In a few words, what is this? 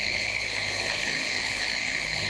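car polisher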